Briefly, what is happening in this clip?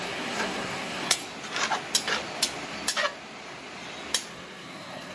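Metal spatula clanking and scraping against an aluminium wok while rice noodles are tossed and stirred, in irregular sharp knocks, some single and some in quick runs.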